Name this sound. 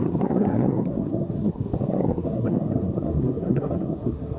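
wind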